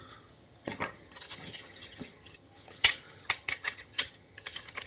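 Plastic housing of Fatshark Attitude V2 FPV goggles being handled: irregular light clicks, taps and rubbing, with a sharper click about three seconds in.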